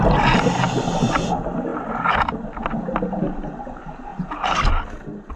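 Scuba diver's exhaled bubbles from the regulator gurgling, heard underwater through the camera housing: a loud burst for about a second and a half, a quieter stretch, then a shorter burst near the end.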